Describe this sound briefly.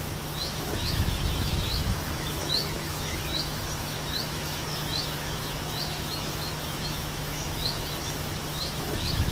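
Countryside ambience.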